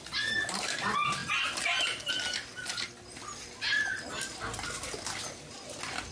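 A pack of German shepherds and other dogs feeding together from a trough of raw meat and bones: chewing and crunching clicks throughout, with short high squeals and whines from the dogs jostling at the food.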